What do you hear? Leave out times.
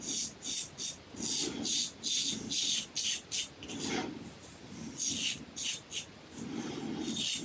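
Blackland Blackbird titanium safety razor with a Gillette Silver Blue blade scraping through shaving lather and stubble on the neck and cheek.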